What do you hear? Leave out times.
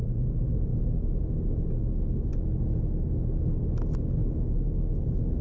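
Steady low rumble of a car driving at road speed, engine and tyre noise heard from inside the cabin, with a few faint clicks.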